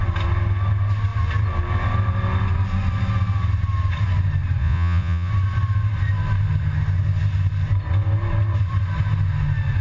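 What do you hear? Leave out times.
Supercharged Volkswagen Golf GTI G60 (Mk II) race car at racing speed, heard from inside its cabin. The engine note climbs and drops again and again as it accelerates, shifts and brakes, over a loud steady low rumble.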